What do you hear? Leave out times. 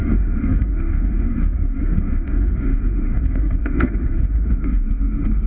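Steady rush of wind and road noise on a bicycle-mounted action camera's microphone while riding.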